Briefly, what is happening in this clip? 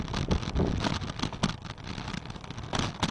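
Wind buffeting the microphone of a camera riding on a moving bicycle, with rattling clicks and knocks as it rolls over cracked, patched asphalt.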